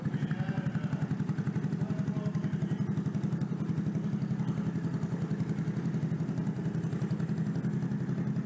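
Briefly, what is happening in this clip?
2014 Honda Grom's 125 cc single-cylinder engine idling steadily through an aftermarket MNNTHBX exhaust.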